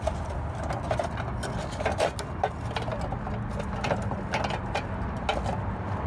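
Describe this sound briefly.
Steel pliers clinking and scraping against the rusty iron shaft, nut and crank of an antique coffee grinder as old fibre is picked off. The clicks are scattered and sharp.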